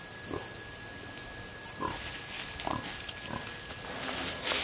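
A few short animal calls, each sliding down in pitch, over an insect chirping in quick runs of high pulses; a loud rustle starts near the end.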